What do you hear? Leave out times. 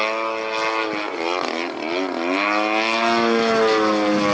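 50cc gas engine of a 30% scale Sbach 300 radio-control aerobatic plane in flight, its pitch rising and falling again and again as the throttle is worked through manoeuvres and the plane passes by.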